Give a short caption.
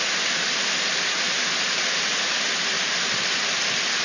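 Water pouring over a curved concrete spillway and splashing into the foaming pool below, swollen by rainfall: a steady, even rush with a bright hiss.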